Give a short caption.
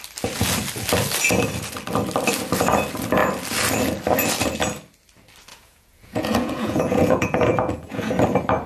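Rusty iron railroad spikes clanking as they are set down on a workbench.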